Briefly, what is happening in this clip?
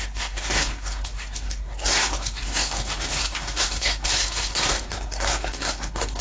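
Foil wrapper of a trading card pack crinkling and tearing as gloved hands peel it open: a dense, uneven run of crackles and rustles.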